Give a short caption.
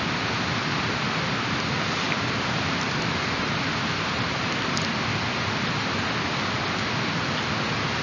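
A steady, even rushing noise with no rhythm.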